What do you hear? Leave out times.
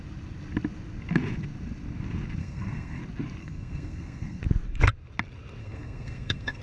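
Wind buffeting the on-board camera microphone over water rushing and splashing along the hulls of a Prindle 18-2 catamaran sailing at speed. Irregular sharp slaps and knocks come through it.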